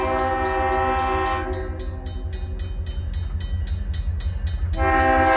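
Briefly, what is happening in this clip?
Diesel locomotive horn, GP38 #255's, sounding the grade-crossing signal: long, long, short, long. Under it run the steady rumble of the approaching train and the crossing bell ringing quickly and evenly. After the last blast the train rolls over the crossing.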